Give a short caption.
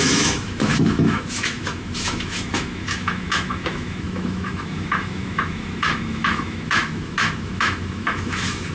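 Handling noises: rustles, knocks and clicks as a laptop and loose items are moved about on a table.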